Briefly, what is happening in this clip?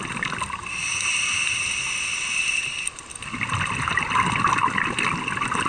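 A scuba diver breathing through a regulator, heard underwater: each breath in is a short hiss through the demand valve and each breath out a longer burst of bubbles.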